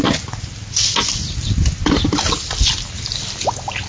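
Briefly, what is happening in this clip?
Shallow muddy puddle water splashing and sloshing in a few separate short splashes, as a hoe and feet work in the mud.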